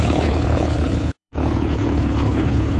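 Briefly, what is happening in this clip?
ATV engine running steadily at riding speed.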